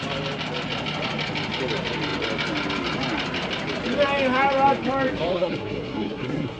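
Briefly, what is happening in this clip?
People talking in the background over an engine running steadily, with a low hum and a fast, even ticking.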